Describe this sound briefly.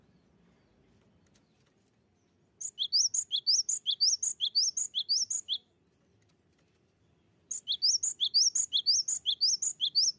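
Gelatik batu (great tit) singing in five bursts of quick, repeated high notes, each note falling in pitch.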